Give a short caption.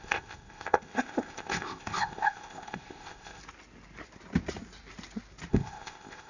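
Young puppies whimpering and letting out short, high squeals that slide up and down in pitch.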